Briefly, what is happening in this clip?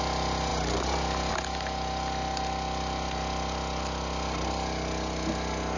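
County Line 25-ton log splitter's small gas engine running steadily, with sharp cracks and knocks of wood as logs are split.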